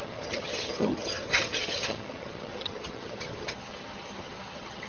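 Handling noises: rustling and light clinking of items and clothing being picked up, densest in the first two seconds, with a few faint clicks shortly after the middle.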